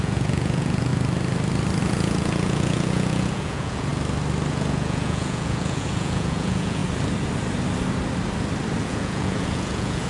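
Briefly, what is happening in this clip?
Motorcycle engine running under way.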